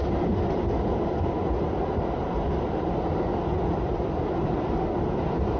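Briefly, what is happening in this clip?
An R62A subway train running along the track, heard from on board: a steady running noise with wheels clicking over the rail joints.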